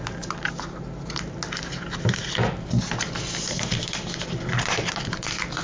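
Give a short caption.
Plastic wrapper of a Milka chocolate bar crinkling and crackling as fingers handle it and unfold its folded back seam.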